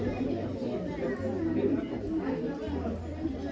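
Indistinct chatter of a crowd, many people talking at once with no single voice standing out.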